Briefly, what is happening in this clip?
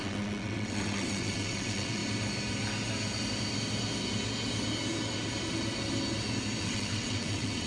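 Cement-mixer and pressure-vessel plate flip machine running as its arms turn a large sheet-metal plate.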